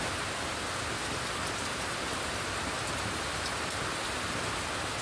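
Steady outdoor hiss of weather in open scrub, an even noise with a few faint, light ticks scattered through it.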